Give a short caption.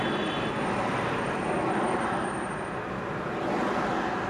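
Car engine and tyre noise heard from inside a moving car, with the surrounding traffic swelling and fading as vehicles pass.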